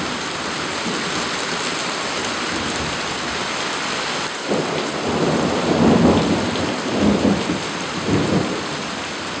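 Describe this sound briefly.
Thunderstorm: steady heavy rain hissing down, with about four rolls of thunder.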